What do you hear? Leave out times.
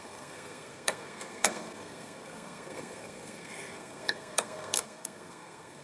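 A handful of sharp metal clicks and taps, spaced irregularly over a quiet background, from a lathe's four-way tool post being handled as a cutting tool is set in it and its clamping bolts are worked with a key.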